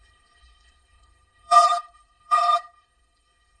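Two DTMF touch-tones for the digit 1 from a Skype dial pad, about three-quarters of a second apart, keying in 'eleven' at an automated phone line's prompt. Each tone lasts about a quarter of a second.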